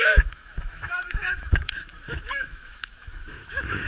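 Paddles dipping and splashing in slow river water, with a few sharp knocks of paddle shafts against an inflatable raft, as a rafting crew paddles on calm water. Laughter and bits of voices come in and out.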